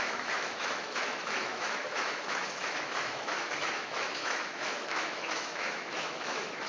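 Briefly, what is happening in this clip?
Audience applauding in unison.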